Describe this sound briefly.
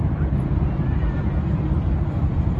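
Diesel engine of a miniature railway locomotive running steadily as it hauls a passenger train along the track; a steady low rumble.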